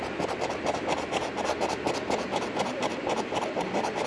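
A coin scraping the scratch-off coating from a paper lottery ticket in rapid short strokes, several a second.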